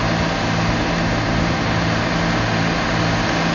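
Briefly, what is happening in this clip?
Class 175 diesel multiple unit pulling away.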